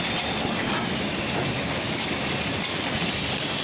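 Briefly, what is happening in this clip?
Automatic terry towel sewing machines running: a steady, dense mechanical clatter that holds at one level, from many machines working at once.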